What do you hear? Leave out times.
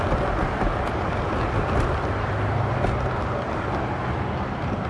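7mm-scale model train running past on the track: a steady rolling rumble with scattered sharp clicks.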